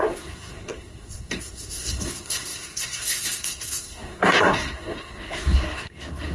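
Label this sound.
food mixing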